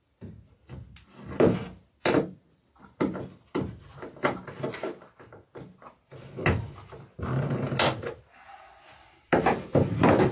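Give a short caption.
Hammering copper rivets on a wooden dory's planking.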